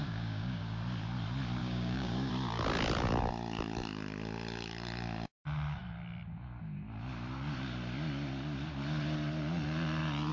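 Suzuki LT-R450 sport quad's single-cylinder four-stroke engine revving up and down as it is ridden hard on a dirt track. It is loudest as the quad passes close about two and a half seconds in and again near the end. A brief gap of silence comes a little before halfway.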